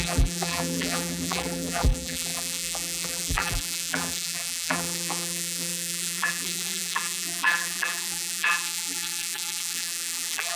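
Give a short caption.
Chicken and vegetables stir-frying in a nonstick pan: a wooden spatula scrapes and taps against the pan over a steady sizzle.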